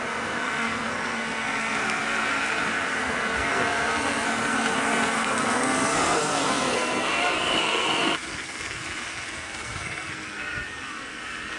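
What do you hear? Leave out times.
Motor of a 3D-printed mini snow blower on a remote-control snowcat, whining as it throws snow, its pitch dipping and rising as the load changes.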